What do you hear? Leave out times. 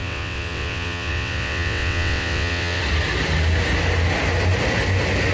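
Kawasaki M8 electric multiple unit pulling away, its traction motors whining upward in pitch as it accelerates, over a low rumble of wheels on the rails that grows louder as the cars pass close by.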